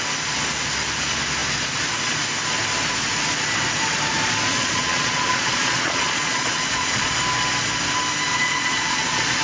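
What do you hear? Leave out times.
Vertical band saw running steadily as it cuts lengthwise through a log being fed past the blade: an even, hissing machine noise with a faint steady whine.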